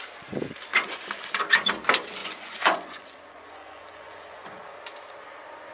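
Dry brush crackling underfoot and a few sharp knocks and clicks as a person moves up to an old truck's cab, over about three seconds. After that there is only a faint steady background.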